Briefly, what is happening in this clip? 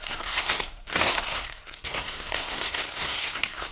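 Clear plastic packaging bag crinkling and rustling continuously as the small tools packed inside it are handled and taken out.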